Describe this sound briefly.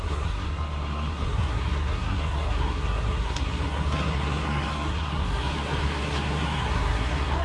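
Jeep Cherokee XJ's engine running low and steady near idle as it crawls slowly through a muddy rut.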